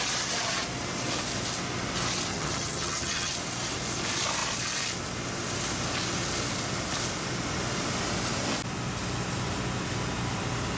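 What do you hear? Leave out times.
Fire tender's diesel engine running steadily, with a low throbbing pulse, under the even hiss of a hose jet spraying water onto smouldering ground.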